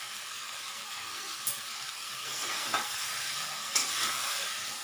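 Boiled potatoes sizzling in hot oily curry masala in a kadai, stirred with a spatula, with a steady frying hiss and a few sharp knocks of the utensil against the pan.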